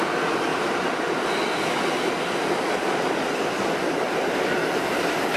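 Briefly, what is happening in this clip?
Ten-car Bombardier R62A subway train pulling out of an underground station: a steady, loud rumble of wheels on rail, with a couple of sharp clicks over rail joints and faint wheel squeal.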